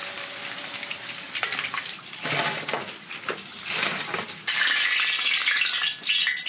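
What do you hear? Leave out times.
Chicken pieces deep-frying in hot oil in a large wok, with a steady loud sizzle and a spatula stirring through them.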